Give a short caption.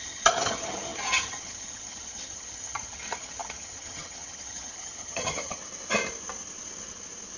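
Chicken and potato curry sizzling steadily in an aluminium pot, simmering in a little water while the diced potatoes soften.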